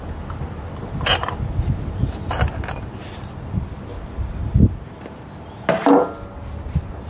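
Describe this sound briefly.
Thermostat housing being worked loose and pulled off the engine by hand: a few scattered clacks and knocks.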